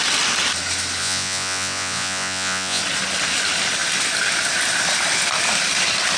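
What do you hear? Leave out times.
Battery-powered Plarail Merlin toy train running on plastic track: a steady whirring motor and wheel rattle, with a few sharp clicks.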